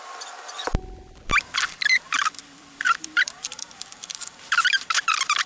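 A knock and a sharp click about half a second in, then short, scratchy rustles of fabric-covered paper hexagons being handled during hand sewing.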